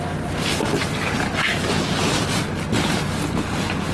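A fabric backpack being shoved and settled among luggage in a packed car boot, rustling, with two short knocks about a second apart.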